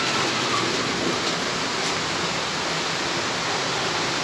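A steady rushing noise with no change in level.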